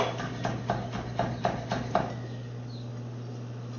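Chef's knife chopping habanero pepper on a wooden cutting board: about nine quick knocks, roughly four a second, stopping about halfway through.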